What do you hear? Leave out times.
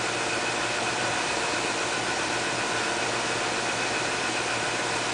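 Steady, unchanging hum and hiss of a running machine, with a few faint fixed tones in it.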